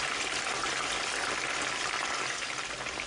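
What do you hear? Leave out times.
Chicken thigh pieces deep-frying in a pan of hot oil.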